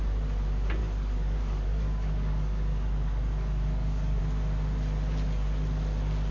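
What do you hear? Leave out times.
Hydraulic excavator's diesel engine running steadily under load, heard from inside the operator's cab, as the bucket digs out and swings a load of beaver-dam mud and sticks.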